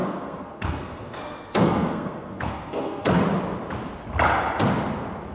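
Squash ball being hit with rackets and rebounding off the court walls: sharp smacks about two a second, each echoing around the enclosed court.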